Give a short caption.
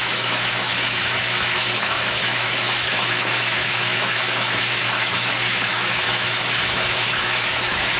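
Breaded pork cutlets frying in a pan of hot oil: a steady sizzle with fine crackling that grows slowly louder, over a low steady hum.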